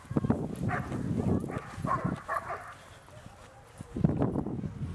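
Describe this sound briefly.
German Shepherd making many short, repeated yips and whines in excitement during obedience heelwork.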